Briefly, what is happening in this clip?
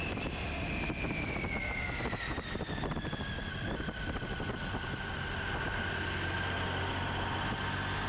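A 2017 Triumph Tiger XCx adventure motorcycle's three-cylinder engine running under way.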